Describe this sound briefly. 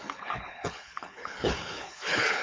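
A person breathing hard while crawling through a tight rock squeeze, with scuffing on rock and a few short sharp knocks.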